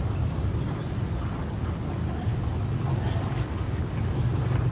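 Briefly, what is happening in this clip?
Outdoor garden ambience: a low, steady rumble.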